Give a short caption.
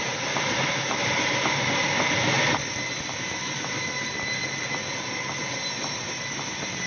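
Sawmill band saw ripping lengthwise through a log on its carriage: a loud, steady hiss of the blade in the wood over the running machine, with a thin steady whine, rising and falling in strength a few times as the cut goes on.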